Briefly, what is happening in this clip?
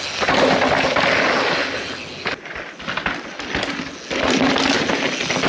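Mountain bike tyres crunching and rattling over a dry dirt and rock trail as riders pass, in several passes broken by abrupt cuts, with quieter muffled stretches between them.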